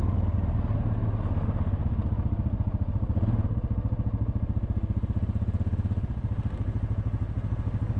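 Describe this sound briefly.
Single-cylinder Yamaha ATV engine running under the rider.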